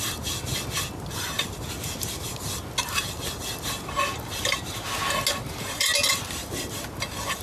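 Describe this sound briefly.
Hands wiping and rubbing around the inside of a cast-iron Dutch oven, with scattered scrapes and light metallic clinks.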